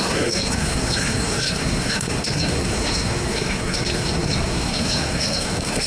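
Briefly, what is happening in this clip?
Small birds chirping, many short high calls repeated throughout, faint against a low outdoor background, with a few brief rustles.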